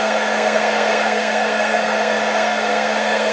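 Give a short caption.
Heat gun running steadily.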